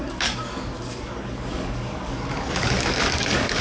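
A single small click about half a second in, then from about two and a half seconds in a dense crackling rustle of a small plastic bag being handled.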